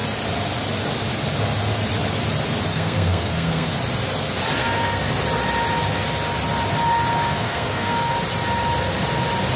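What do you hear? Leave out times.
Automated car wash heard from outside: a steady hiss of water spray over running machinery.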